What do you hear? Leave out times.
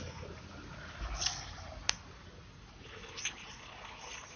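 Handling noise from a phone camera being carried and set down.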